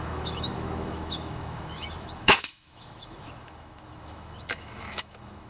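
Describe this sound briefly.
Repeated short barks over a steady low hum.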